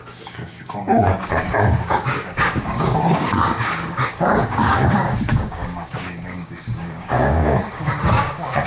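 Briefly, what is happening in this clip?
Two dogs play-fighting at close range, growling in bouts.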